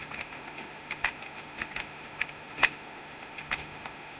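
Key presses on a Casio fx-82MS scientific calculator: a string of faint, irregularly spaced clicks as a number is keyed in.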